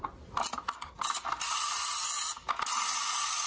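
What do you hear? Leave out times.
Plastic toy police truck being handled.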